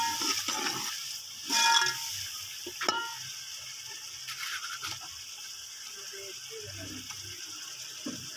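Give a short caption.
Spiced masala sizzling steadily in a large aluminium cooking pot.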